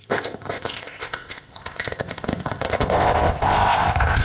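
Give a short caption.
Stiff plastic takeout bowl lids being handled and pried off noodle bowls.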